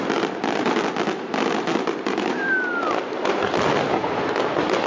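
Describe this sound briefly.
Fireworks display: a dense, continuous run of aerial shell bursts, one bang after another.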